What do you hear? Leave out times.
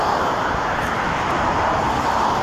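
Steady rush of road traffic, with wind buffeting the phone's microphone as a low, uneven rumble.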